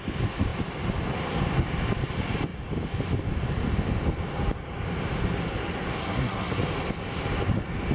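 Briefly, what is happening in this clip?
Airbus A321's CFM56 jet engines running at taxi idle, a steady rushing engine noise.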